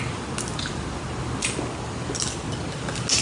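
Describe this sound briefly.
Scattered small clicks and cracks, about six of them.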